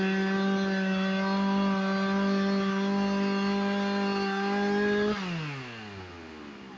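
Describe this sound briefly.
Two-stroke chainsaw running at full throttle cutting wood, its pitch climbing slowly through a long first run.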